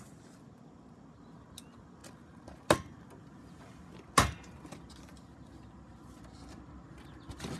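Steel scaffolding frames handled in their cardboard box: a few faint ticks, then two sharp knocks about a second and a half apart, over a low steady background rumble.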